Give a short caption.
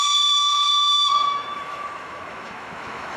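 Steam tram motor's whistle.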